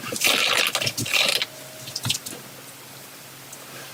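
A brief rustling, crunching handling noise lasting about a second and a half, followed by a shorter, fainter rustle about two seconds in.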